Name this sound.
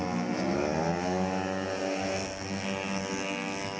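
scooter engine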